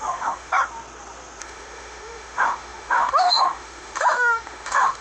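A dog giving a string of short yelps and whines, with pitch that slides up and down, in bursts separated by short pauses.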